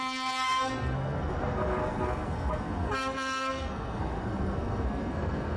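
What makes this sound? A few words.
vehicle horn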